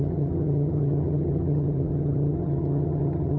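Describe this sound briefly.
A sports car's engine idling steadily, heard close to its quad exhaust tips: an even, unchanging hum.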